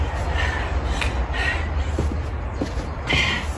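A crow cawing several times, the loudest caw near the end, over a steady low rumble, with a couple of sharp knocks.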